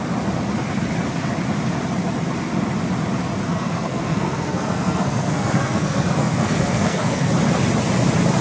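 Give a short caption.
Bubble-type cut-potato washing machine running.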